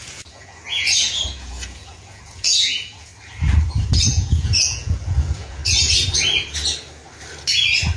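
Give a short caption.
Metal spatula scraping and clanking against a steel wok and a serving dish as fried rice is tossed and scooped out: a run of short, sharp scrapes and clinks.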